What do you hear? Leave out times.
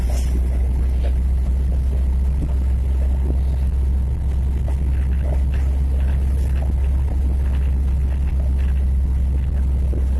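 Steady low rumble of a car driving on a smooth road, heard from inside the cabin: engine and tyre noise at an even cruising speed.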